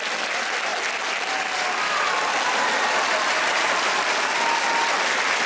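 Concert audience applauding steadily.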